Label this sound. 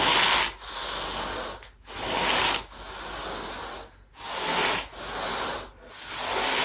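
carpet rake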